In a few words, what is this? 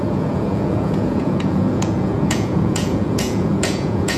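forging hammer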